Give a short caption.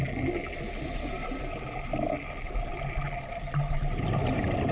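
Scuba diver breathing underwater through a regulator.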